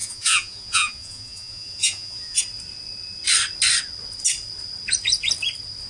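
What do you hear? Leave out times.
Caged oriental magpie-robin of the 'koci' kacer type singing.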